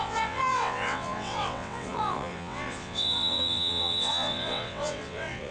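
Voices shouting and cheering at a football game. About three seconds in, a referee's whistle blows one steady blast of nearly two seconds, blown to end the play after the tackle.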